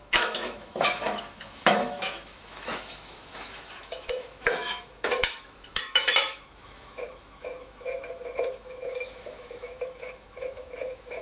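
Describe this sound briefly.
Hand tools knocking and clinking on the metal parts of a 1937 Lister D engine being dismantled.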